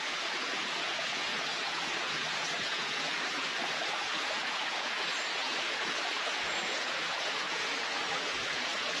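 Steady rushing of running water, without a break.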